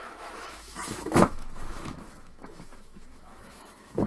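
Cardboard case being opened and handled: scraping and rustling of the flaps with knocks, the loudest about a second in, and a sharp thump near the end.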